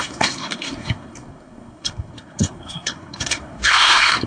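Cordless drill driving a screw into a furnace vent cap in one short burst about four seconds in, its motor whine falling in pitch as it stops. Before it, only a few faint clicks of handling.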